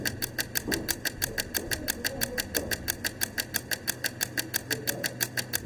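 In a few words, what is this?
egg timer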